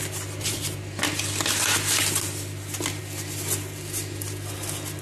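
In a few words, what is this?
paper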